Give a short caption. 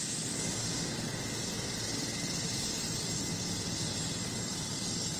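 Air ambulance helicopter running on the ground with its rotors at speed, ready to lift off: a steady, even sound with a low rumble and a high turbine hiss over it.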